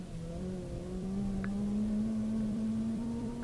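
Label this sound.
car engine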